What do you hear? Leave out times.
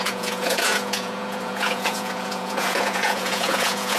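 Wooden spoon stirring caramel-coated popcorn in a stainless steel pot: irregular scrapes and light knocks against the pot, over a faint steady hum.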